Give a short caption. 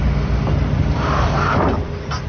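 Hitachi ZX160LC-7 tracked excavator's diesel engine running steadily, with several sharp clanks and knocks as its fork attachment picks up and sets down stacked plates.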